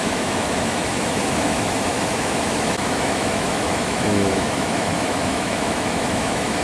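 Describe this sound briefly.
Kuma River in flood, its swollen brown water rushing past in a steady, unbroken roar.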